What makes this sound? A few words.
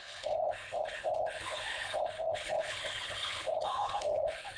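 RC excavator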